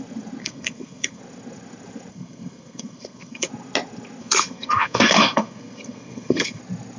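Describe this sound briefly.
Scattered small clicks and taps of needle-nose pliers and a small screwdriver handling a quadcopter's plastic motor arm and brushless motor.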